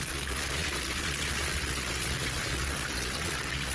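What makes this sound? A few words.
fountain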